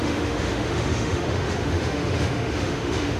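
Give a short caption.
Double-stack container train of loaded well cars rolling past.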